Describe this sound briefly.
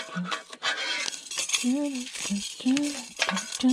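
Small pieces of metal scrap clinking and clattering as they are handled and pulled apart.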